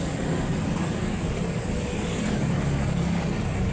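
Steady road traffic noise: the low rumble of a motor vehicle running nearby, swelling slightly in the middle.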